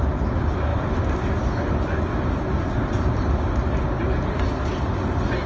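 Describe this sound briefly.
Steady low rumble of a stopped electric train, heard from inside its front end, with no distinct rise as the other train approaches.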